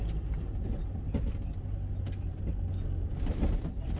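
Delivery truck's engine and road noise heard inside the cab while driving: a steady low drone, with a few faint short clicks and taps.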